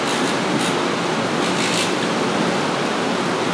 Hastedter Osterdeich, Bremen, Germany - Hydroelectric power plant
Using binaural microphones, capturing a buzzing sound and the sound of flowing water.
Deutschland, 13 May 2020